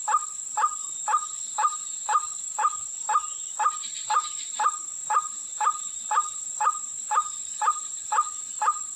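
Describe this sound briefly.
White-breasted waterhen (ruak-ruak) call.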